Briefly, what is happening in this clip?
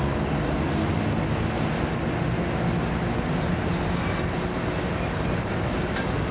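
NSW 81 class diesel-electric locomotive running as it approaches at the head of a coal train: a steady, loud diesel engine drone whose pitch wavers slowly, over a rumbling haze of train noise.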